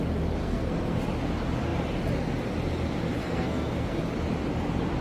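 Steady low rumble and hiss of wind buffeting the microphone, with no other distinct event.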